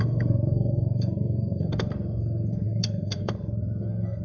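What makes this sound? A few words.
wrench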